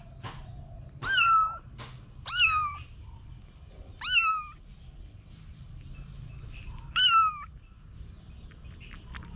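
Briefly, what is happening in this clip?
Young kittens mewing repeatedly.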